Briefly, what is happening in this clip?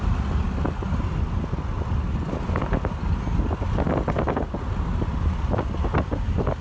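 Inside a moving car's cabin: steady low road and engine rumble, with scattered short knocks and bumps.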